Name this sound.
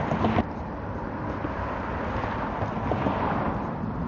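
road traffic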